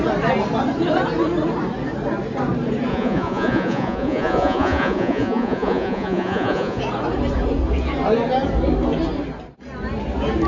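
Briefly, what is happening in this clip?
Indistinct chatter of several people talking at once, with no single clear voice.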